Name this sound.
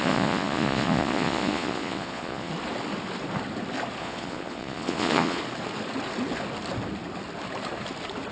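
ocean waves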